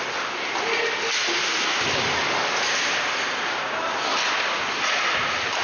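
Ice hockey game in a rink: skates carving and scraping on the ice in a steady hiss, with a few louder scrapes, and players' voices calling out.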